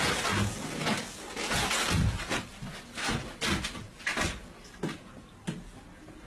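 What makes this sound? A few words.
footsteps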